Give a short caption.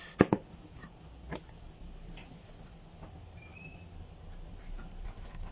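Plastic blender jug and bowl being handled.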